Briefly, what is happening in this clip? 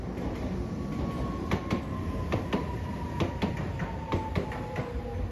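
Hiroshima Electric Railway 3950-series 'Green Liner' tram running past close by as it slows for the stop: its wheels click in pairs over the rail joints over a steady rumble, and a faint whine falls slowly in pitch as it brakes.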